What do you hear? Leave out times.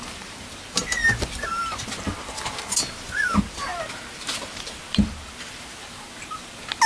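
Mame Shiba puppy at play among toys.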